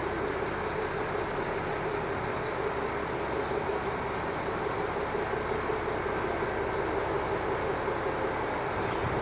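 JR Hokkaido KiHa 261 series diesel express railcar running with a steady diesel drone as it draws slowly alongside the platform at arrival.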